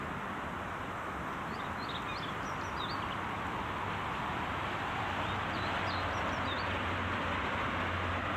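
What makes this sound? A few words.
outdoor ambience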